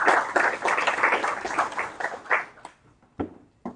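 A roomful of people applauding, a dense patter of many hands clapping that dies away about three seconds in, followed by a couple of short knocks.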